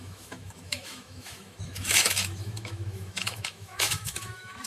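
Eating sounds: a plastic spoon clicking and scraping against food in a plastic takeaway container, with a louder rough scratch about two seconds in and another near four seconds, over a steady low hum.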